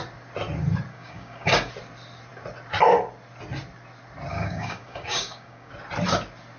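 Boxer dog barking and growling in short separate outbursts, about seven in all, the loudest a little past the middle: frustrated, attention-seeking tantrum barking.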